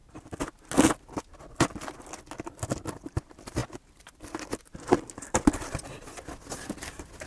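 Packing tape being cut and torn off a cardboard box and the flaps pulled open: irregular scrapes, taps and rips against the cardboard, with a sharper one about half a second in.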